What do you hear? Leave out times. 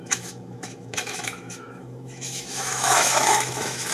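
Close-up eating sounds: a toasted breakfast sandwich being handled on a paper plate, bitten and chewed.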